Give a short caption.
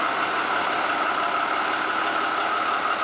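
International Harvester turbocharged diesel engine, out of its tractor, idling steadily, with a steady high whine over the engine note.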